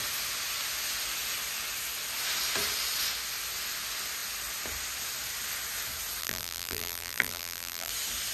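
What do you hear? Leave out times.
Minced beef sizzling in a hot non-stick frying pan with onions and tomato, stirred with a wooden spoon.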